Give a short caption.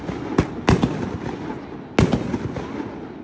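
A 500-gram consumer firework cake firing shot after shot.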